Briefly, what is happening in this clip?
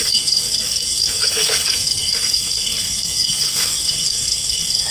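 Night chorus of insects trilling steadily.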